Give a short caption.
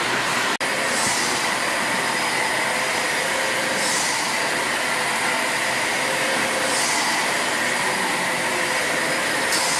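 Several stationary steam engines running in an engine hall: a steady mechanical clatter and hum from their moving rods, valve gear and flywheels.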